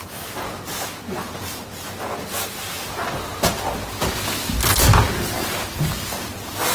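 A door pushed open, with one loud knock about four and a half seconds in, among faint footsteps and soft handling knocks.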